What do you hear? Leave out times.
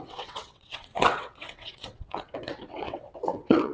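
Plastic packing material being handled, an irregular run of short crackles, rustles and crinkles.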